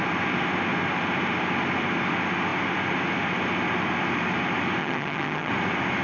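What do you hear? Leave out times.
Rice thresher driven off the power take-off of an Al-Ghazi 65 hp tractor, running steadily under load as rice bundles are fed in, together with the tractor's diesel engine working hard to turn it.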